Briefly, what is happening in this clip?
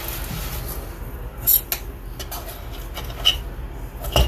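Glass muller grinding Prussian blue pigment and linseed oil on the mulling plate, a steady soft rubbing swish.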